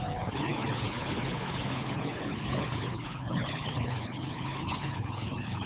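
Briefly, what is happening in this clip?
Motor vehicle engine running steadily, with street noise and indistinct voices.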